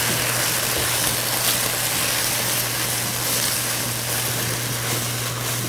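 Bok choy and garlic simmering and sizzling in a little liquid in a hot wok as the water reduces, with a few faint spatula scrapes as it is stirred. A steady low hum runs underneath.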